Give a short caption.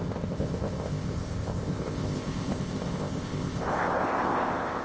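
Motorcycle engine running steadily while riding.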